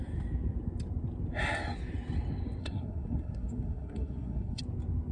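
Steady low rumble of a car cabin with the heater running, with a short sigh about one and a half seconds in and a few faint clicks.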